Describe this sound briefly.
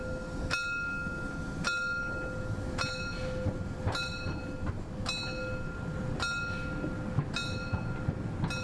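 Narrow-gauge steam locomotive ringing its bell steadily while street running.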